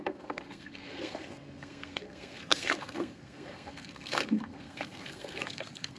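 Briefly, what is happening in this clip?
Water splashing and lapping against an aluminum boat hull, with scattered knocks and clatter as a plastic fish measuring board is handled.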